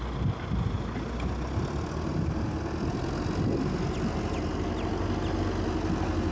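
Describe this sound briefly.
Diesel engines of a Caterpillar 950 wheel loader and a Volvo EW130 wheeled excavator running as they move soil.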